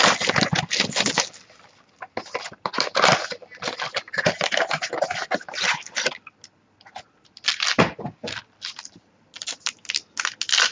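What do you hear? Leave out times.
Foil wrapper of a Topps Finest football card pack being torn open and crinkled while the cards inside are handled: irregular bursts of crackling and rustling with short pauses.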